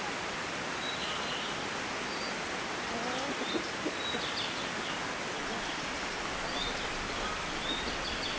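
Small birds chirping now and then over a steady hiss of outdoor background noise, with a few lower gliding calls about three and a half seconds in and more low rumble in the second half.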